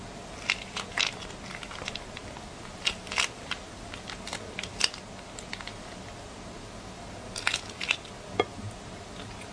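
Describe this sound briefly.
Soft plastic pouch crinkling in scattered crackles as it is squeezed to pipe out thick milk paste.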